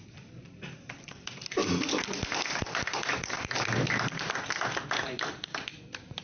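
A small audience clapping, rising about half a second in, with a dense run of claps that dies away near the end.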